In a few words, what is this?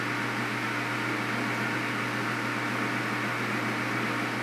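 metal lathe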